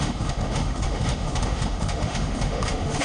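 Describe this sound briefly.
Vintage single-cylinder flywheel stationary engines running: a rapid low chugging.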